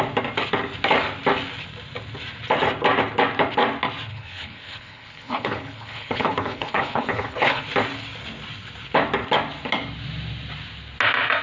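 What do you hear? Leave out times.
Steel spoon scraping and knocking against a steel kadhai as sugar is stirred into wet besan halwa. It comes in runs of quick strokes with a few short pauses.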